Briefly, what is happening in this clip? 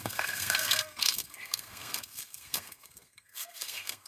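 Plastic drum scraping and knocking as a root-bound dragon fruit plant's soil and root ball are slid out of it, with soil and roots rustling and crumbling.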